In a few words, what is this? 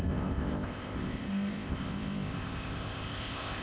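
aircraft engine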